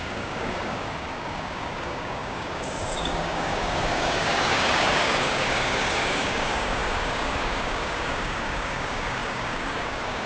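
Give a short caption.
Road traffic on a city street: a steady wash of passing vehicles.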